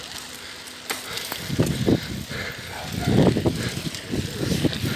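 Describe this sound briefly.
Someone hurrying along at night with a phone: quiet street background with a faint steady hum.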